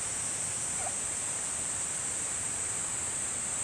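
Steady rushing of a mountain river, an even hiss that does not change. A short voice sound comes right at the start.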